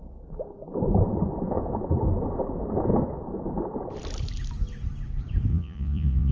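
Water splashing as a fish blows up on a topwater rat lure at the surface. The loudest splashes come about a second in and again around three seconds in.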